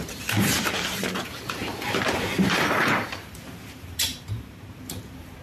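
Sheet of paper being picked up and slid into a Litton Royal 203 portable typewriter: two rustling, scraping sweeps, then a couple of sharp mechanical clicks from the typewriter's carriage levers.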